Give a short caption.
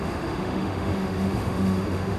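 Vande Bharat Express electric trainset running past: a steady rush of wheel and running noise over a steady low hum, growing slowly louder.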